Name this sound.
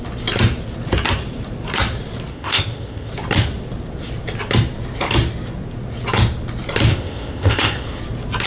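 trading cards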